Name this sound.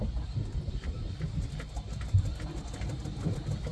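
boat engine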